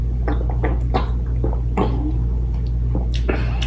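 Drinking from a plastic water bottle: quiet swallows with small scattered clicks and crackles of the bottle, over a steady low hum.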